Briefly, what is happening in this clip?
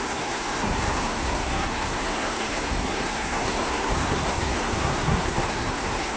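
Fast floodwater rushing down a street, a steady loud rush of water.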